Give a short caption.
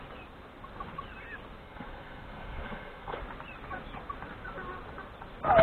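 Chickens clucking softly.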